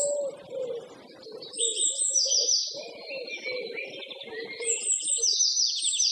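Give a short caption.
Small songbirds chirping and singing throughout, mostly quick runs of short, high repeated notes, with a fainter, lower sound coming and going underneath.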